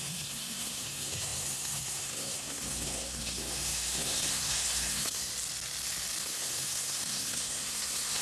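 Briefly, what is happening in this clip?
Meat sizzling steadily as it fries in a hot sukiyaki pan.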